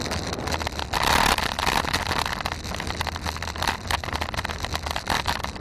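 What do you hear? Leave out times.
Wind buffeting and a steady low rumble on a bicycle-mounted camera's microphone while riding a road bike uphill.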